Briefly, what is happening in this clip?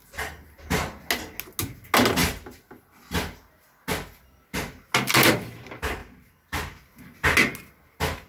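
Irregular plastic clicks, knocks and scrapes from handling a Whirlpool condenser tumble dryer's parts: the lint filter being taken out, the lower condenser hatch unlatched, and the condenser unit slid out of its compartment.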